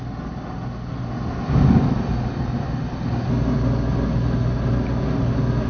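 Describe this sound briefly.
Steady hum of a kitchen fan.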